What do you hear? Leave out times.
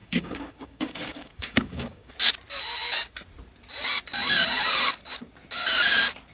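Cordless drill running in three short bursts, drilling out a battery cable lug so it fits the inverter's terminal, with a steady high whine. Before that come a few clicks and knocks as cables and tools are handled.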